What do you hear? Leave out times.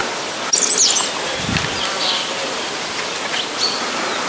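A songbird singing faintly in short, repeated phrases.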